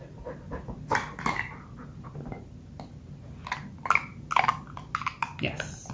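Dog sniffing in short bursts at small metal tins on a mat, the sniffs coming closer together near the end.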